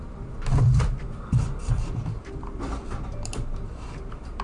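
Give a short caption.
Scattered sharp clicks and light knocks.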